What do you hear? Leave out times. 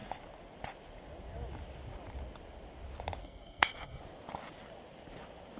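Footsteps on a dirt forest trail with a few sharp snaps and scuffs, over a steady rush of water from a waterfall close ahead.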